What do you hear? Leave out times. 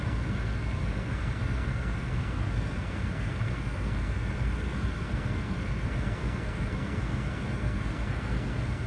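Cabin noise of a Boeing 717-200 in its climb after takeoff: the two rear-mounted Rolls-Royce BR715 turbofans running at climb power with airflow over the fuselage, heard as a steady low rumble with a faint whine on top.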